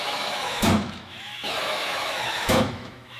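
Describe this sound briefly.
Cordless drill running a pop-rivet setting attachment in several short runs, each spinning up with a rising whine.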